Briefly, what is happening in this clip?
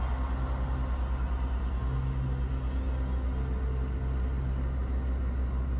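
Truck engine and tyre noise while driving along a road, a steady low drone with an even pulse, heard from inside the cab.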